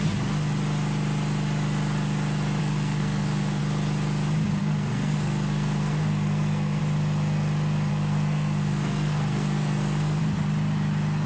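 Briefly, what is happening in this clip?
Mini excavator's small engine running steadily while the machine swivels and tracks, its note shifting briefly a few times as the hydraulics take load.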